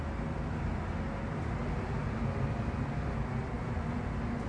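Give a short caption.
Cabin of a Scania K280UB city bus under way: its Scania DC09 five-cylinder diesel and ZF Ecolife automatic gearbox run with a steady low rumble, along with road noise.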